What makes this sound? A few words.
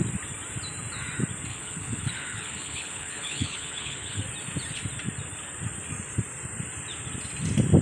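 birds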